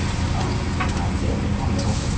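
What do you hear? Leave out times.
A spatula scraping and clicking against a wok as chicken is stir-fried, a few sharp taps spread through.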